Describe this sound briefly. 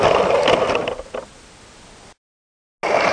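Lego 9V train motor running, with the plastic wheels rattling and clicking along the track, heard from on board the Lego 4558 Metroliner.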